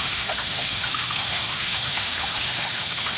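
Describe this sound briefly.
Water from a boulder fountain welling up over the top of the rock and trickling and splashing down its face into a pool, steady and unbroken.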